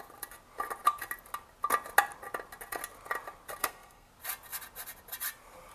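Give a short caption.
A small brush sweeping metal drill chips off a powder-coated metal chassis: scratchy brush strokes with small metallic clinks from the chips, in irregular bursts.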